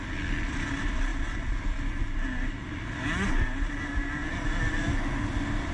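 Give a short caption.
Single-cylinder two-stroke engine of a KTM SX 150 motocross bike racing, revving up and falling back again and again as the throttle is opened and shut.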